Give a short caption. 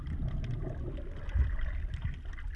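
Muffled underwater noise heard through a camera's waterproof housing: a steady low rumble of water moving past it.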